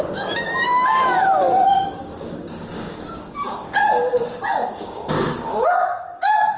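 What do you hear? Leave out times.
A dog whining.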